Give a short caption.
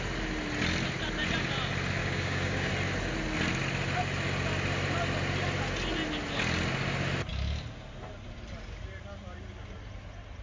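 Farm tractor's diesel engine running close by.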